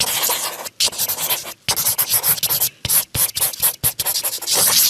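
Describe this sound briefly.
Felt-tip marker drawing on paper: a run of short scratchy strokes broken by brief pauses and a few sharp taps.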